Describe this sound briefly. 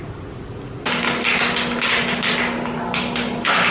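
A single sharp click.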